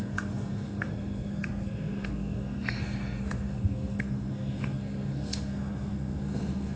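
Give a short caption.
Skin being pinched and pulled in pinch-scraping (jiu sha) on the neck and chest.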